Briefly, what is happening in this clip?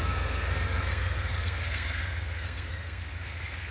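Amtrak passenger train passing behind a GE Genesis diesel locomotive.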